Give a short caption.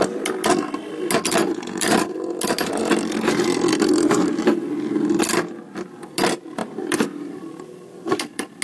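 Two Beyblade spinning tops whirring and scraping around a plastic stadium, with frequent sharp clacks as they collide and strike the walls.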